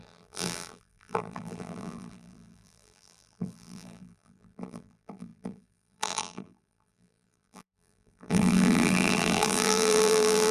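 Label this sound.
router table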